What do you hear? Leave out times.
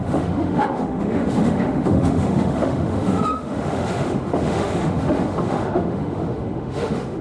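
Freight train's covered sliding-wall wagons rolling past close by: a steady rumble of wheels on rail with repeated clicks over the rail joints and a few brief faint wheel squeals.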